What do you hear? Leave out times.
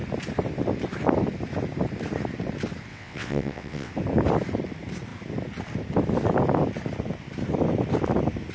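Wind buffeting a handheld camera's microphone on a beach, rising and falling in uneven gusts.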